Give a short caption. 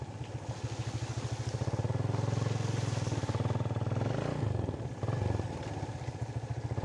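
Yamaha motorcycle's engine running steadily at riding speed, its pitch wavering a little with the throttle. Wind rushes over the microphone as the bike moves.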